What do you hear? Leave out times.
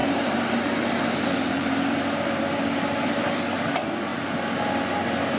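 Caterpillar 320D hydraulic excavator working, its diesel engine running steadily with a constant hum.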